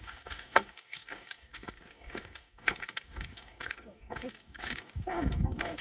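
Footsteps on a dirt forest path: a run of irregular soft clicks and crackles from the ground underfoot. A voice speaks briefly near the end.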